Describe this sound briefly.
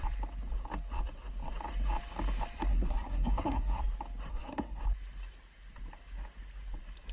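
Paddle strokes swishing and splashing in calm sea water, in repeated pulses, over a steady low rumble with frequent light knocks.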